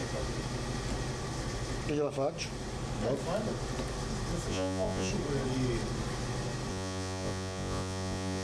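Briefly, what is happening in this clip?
Steady low machine hum in a workshop, with people talking now and then and a few faint clicks.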